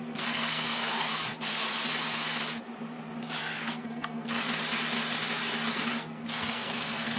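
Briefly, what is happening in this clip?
Cordless grinder with a long-shank burr cutting the cast-iron intake and exhaust ports of a Lincoln V12 flathead block, opening them up to match the gasket. The harsh grinding comes in spurts with short breaks, while the motor's steady whine runs on through the breaks.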